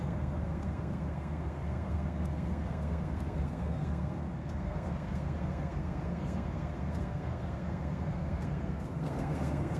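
Steady cabin noise inside a Boeing 737-800 airliner: the CFM56 engines and the airflow make a dense, even rumble, with a few faint ticks over it.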